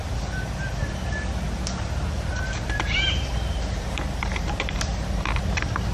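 Wild birds chirping short, high calls, with a few sharp woody clicks and snaps in the second half.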